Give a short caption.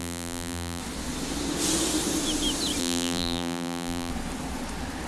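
Outdoor desert ambience.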